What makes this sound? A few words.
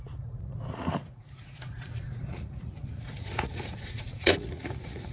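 hand tools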